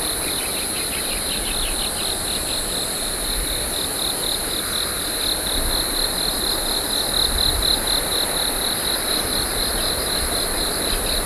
Shilin District, Taipei - early in the morning
Early in the morning, River bank, Sony PCM D50 + Soundman OKM II
23 June, ~06:00